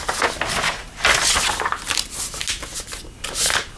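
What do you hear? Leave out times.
Pages of a picture book being turned and the book handled.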